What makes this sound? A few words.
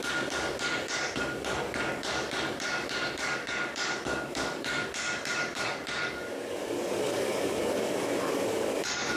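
blacksmith hammer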